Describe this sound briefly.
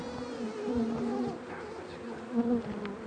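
Honeybees buzzing around an opened hive, a steady hum that wavers in pitch, with a few faint clicks. The beekeeper reads the colony as having turned more defensive after taking in some angry bees.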